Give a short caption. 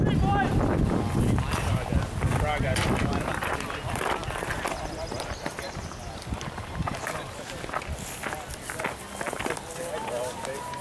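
Voices calling out across a baseball field.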